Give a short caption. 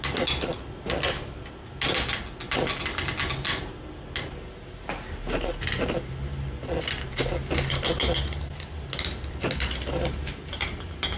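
Irregular clicks, knocks and rattles of small hard objects being handled, coming in quick clusters with short pauses between.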